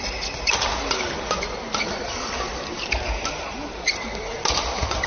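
Badminton rally: rackets striking the shuttlecock in sharp cracks at irregular intervals, several times, with shoes squeaking on the court mat over a steady hall background.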